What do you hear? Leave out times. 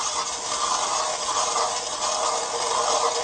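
A 150 mm titanium ice auger boring a hole through lake ice: steady, continuous grinding and scraping as the blades cut.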